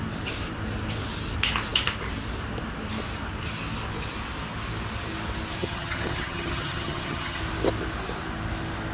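Aerosol spray paint can hissing in repeated short bursts as a bicycle frame is painted, with a few sharp clicks about two seconds in. A steady low hum runs underneath.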